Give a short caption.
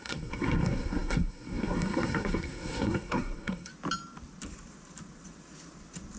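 Scattered light clicks and rattles of hands and tools on a steering column: a replacement clock spring being seated on the shaft and snap ring pliers brought in to fit its retaining snap ring.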